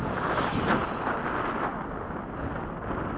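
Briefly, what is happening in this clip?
Wind buffeting the microphone.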